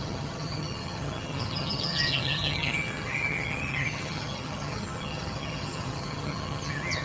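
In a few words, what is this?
cow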